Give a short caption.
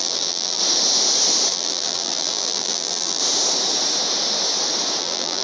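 Steady high-pitched chorus of periodical (17-year) cicadas, an unbroken drone with no rise or fall, over a fainter even hiss.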